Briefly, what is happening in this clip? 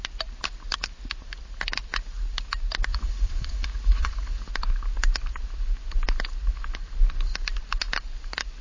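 Irregular sharp clicks, taps and rustles over a low rumble: handling noise on a body-worn action camera as the net is lifted and carried.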